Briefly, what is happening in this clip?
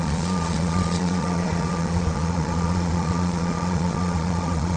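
Aircraft engines heard from inside the passenger cabin: a steady drone with a constant hum over rushing noise.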